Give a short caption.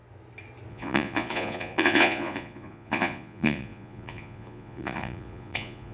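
Aluminium pressure cooker being handled: a string of metal clinks and clatters.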